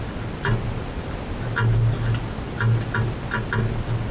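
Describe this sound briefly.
Crimson rosellas pecking and cracking seed on a feeder tray.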